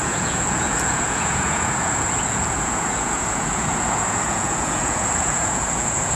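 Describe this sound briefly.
Steady, high-pitched insect chorus: an unbroken trill that holds one pitch, over faint outdoor background noise.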